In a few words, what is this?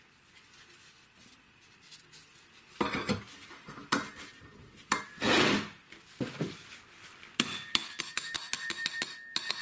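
power tool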